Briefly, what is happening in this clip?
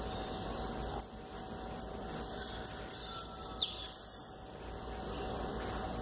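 Blue-black grassquit (tiziu) singing.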